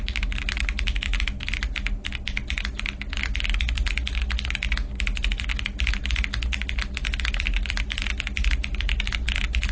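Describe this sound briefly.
Typing on a jris65 65% mechanical keyboard fitted with Cherry MX Black linear switches, a polycarbonate plate with Poron plate foam, and GMK Retro Muted keycaps.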